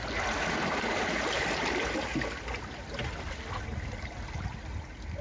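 Sea water lapping and sloshing among shoreline rocks, a steady wash that begins abruptly and is loudest about half a second in.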